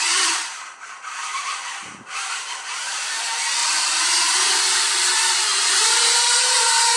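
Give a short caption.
Small electric gear motors of a toy four-wheel RC car chassis whirring as it drives, pitch rising and falling as it speeds up and slows.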